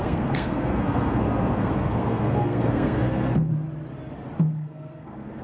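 A loud, steady rush of noise cuts off about three and a half seconds in. Then slow drum beats follow about once a second, each a sharp stroke with a low ringing boom, from the large drum that keeps time for the palace guard-changing march.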